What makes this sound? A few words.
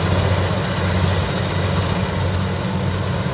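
combine harvester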